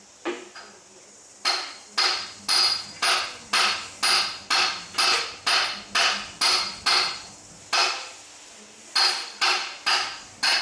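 Hammering: a few light knocks, then a steady run of sharp, ringing blows about two a second, a short pause, and four more blows near the end.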